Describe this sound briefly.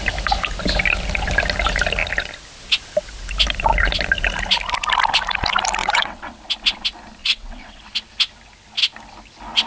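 Water gurgling and bubbling around a camera mounted below a canoe's waterline as the canoe is paddled, full of small bubbly clicks over a low rumble.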